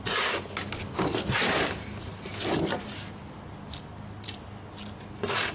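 A trowel scraping and churning a stiff, barely damp mix of masonry sand and Portland cement in a wheelbarrow, in a few separate strokes. The mortar is a dry-pack mix, like wet sand.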